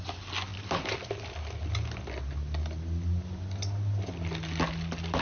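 Sipping through a straw from a plastic fast-food cup, with a few sharp small clicks, two about half a second in and two near the end, over a steady low hum.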